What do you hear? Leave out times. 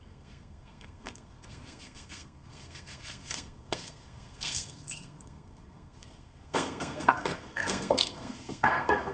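Dishes and cutlery being handled: scattered light clicks and knocks.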